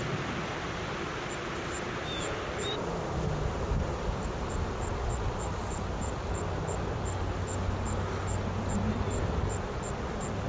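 Steady outdoor background noise with a low drone, a faint high ticking about three or four times a second, and a single soft thump about three and a half seconds in.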